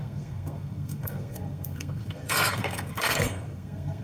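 Small scissors cutting off excess heat-shrink tubing: a few light blade clicks, then two crisp snips about half a second apart, a little past halfway through.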